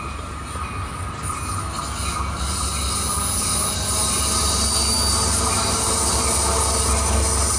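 Amtrak bilevel passenger cars rolling along the platform: a steady low rumble of steel wheels on rail, with a high hiss that swells about a second in and faint thin wheel squeals.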